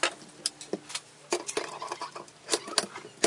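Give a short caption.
Hand assembly of small metal parts: irregular clicks, taps and scraping as screws are driven and a metal plate is fitted onto a wooden rifle stock, with a faint steady hum underneath.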